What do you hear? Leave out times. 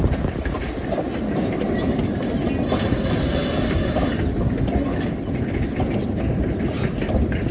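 Loaded sugarcane bins of a narrow-gauge cane train rolling steadily past: a continuous rumble of wagon wheels on rail, dotted with many short clicks and knocks.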